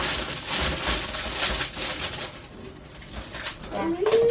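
Soft knocks and handling noises at a kitchen sink, then a short hummed voice sound that rises and falls in pitch near the end.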